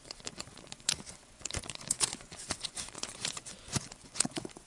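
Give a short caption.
Fingers handling a small transistor-radio circuit board and its parts close to the microphone.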